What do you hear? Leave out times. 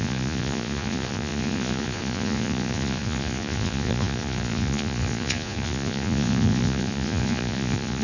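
Steady room background with a continuous low hum and a few faint, sharp clicks.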